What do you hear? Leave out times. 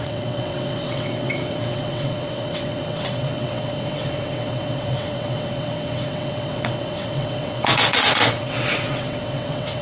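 Steady electrical hum in a small room.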